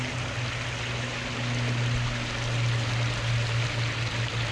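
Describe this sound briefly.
Running water hissing steadily, with a constant low hum underneath.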